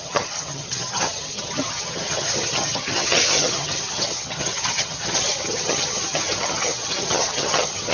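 Dry leaf litter crackling and rustling in many short, irregular clicks as macaques and the person following them move over it, under a steady high hiss.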